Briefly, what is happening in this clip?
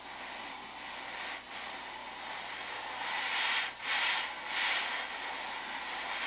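Iwata Eclipse HP-CS airbrush spraying acrylic paint at about 1 bar.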